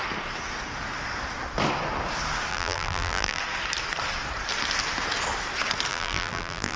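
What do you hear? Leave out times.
Ice hockey skates scraping and gliding on rink ice, with a steady rush of noise and low rumble throughout.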